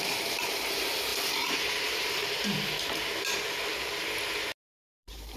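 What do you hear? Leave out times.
Chicken, onions and herbs sizzling in hot oil in a large metal pot while a perforated steel ladle stirs them, scraping and clinking against the pot at irregular moments.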